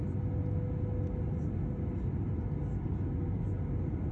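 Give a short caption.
Airbus A321 cabin noise from a window seat over the wing during descent on approach.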